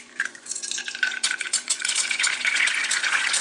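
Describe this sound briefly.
An egg sizzling as it fries in oil in a frying pan.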